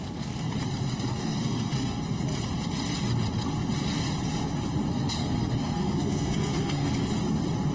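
Steady low room noise of a large hall with a seated audience, with a faint tap about five seconds in.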